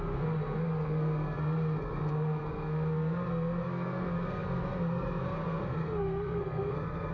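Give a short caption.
Dirt-track race car engine running hard under racing load.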